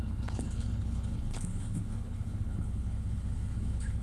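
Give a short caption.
Mercedes-Benz Citaro city bus engine running with a steady low drone, heard from inside the passenger cabin as the bus moves slowly.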